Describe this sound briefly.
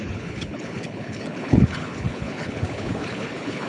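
Wind buffeting the microphone over steady surf on the shore, in gusty low rumbles.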